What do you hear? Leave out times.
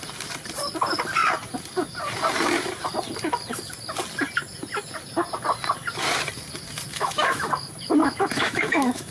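A flock of hens and roosters clucking in many short calls as they peck at scattered grain.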